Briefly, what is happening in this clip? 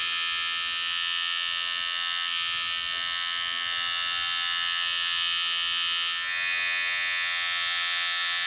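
Cordless electric hair clippers buzzing steadily as they cut a boy's short hair, the pitch shifting slightly now and then.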